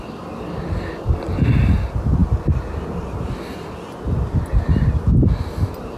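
Wind buffeting a phone microphone outdoors: irregular low rumbling gusts, the strongest about one and a half seconds in and again just before the end.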